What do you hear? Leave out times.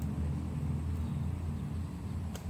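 A motor engine running steadily, a low rumble, with a few faint clicks over it.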